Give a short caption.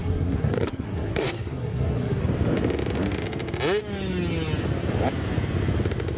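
Motocross bike engines running in the pits, with revs that rise and fall.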